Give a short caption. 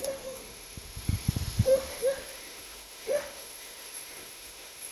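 Dogs at play.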